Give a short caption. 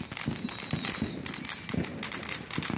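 Fireworks display going off: a dense run of crackling pops and bangs.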